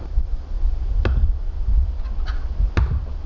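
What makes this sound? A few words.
tool strikes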